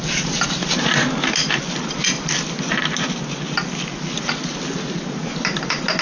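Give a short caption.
Scattered light metallic clicks and taps of an adjustable wrench working a gear puller threaded into the clutch gear of a motorized bicycle engine, as the puller is tightened down.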